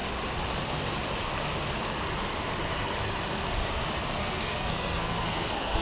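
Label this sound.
rushing noise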